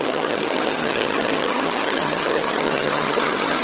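Small mountain creek running over rocks in a shallow riffle, a steady rush of water.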